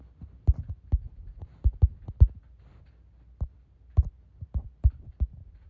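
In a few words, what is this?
handling noise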